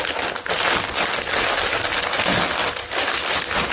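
Thin plastic courier mailer bag crinkling as it is handled and pulled open, in irregular small crackles with one louder crackle about two and a half seconds in.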